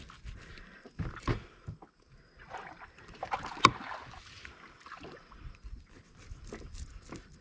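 Knife scraping the scales off a fish on a plastic cutting board: irregular rasping scrapes and light knocks, with a longer scratchy run and one sharp knock about three and a half seconds in.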